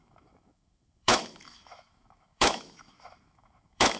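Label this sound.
rifle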